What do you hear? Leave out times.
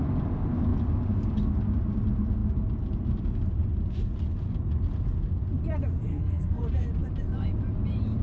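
Inside-cabin sound of a BMW 330d Touring's three-litre straight-six turbodiesel driven hard on a circuit: a steady heavy rumble of engine and tyres.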